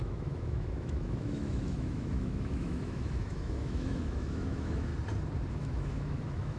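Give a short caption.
Steady low engine rumble of road traffic and motorbikes, with a few light clicks over it.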